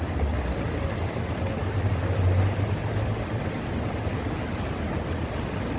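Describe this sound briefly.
Water splashing and trickling steadily down a small ornamental rock waterfall.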